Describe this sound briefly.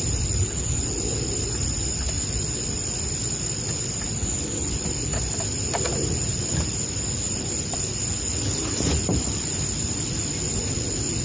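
A steady, high-pitched chorus of crickets, with a few faint knocks as the outboard motor is handled.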